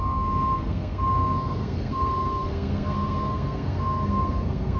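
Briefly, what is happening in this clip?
2015 Caterpillar 930M wheel loader's diesel engine running as the machine backs up.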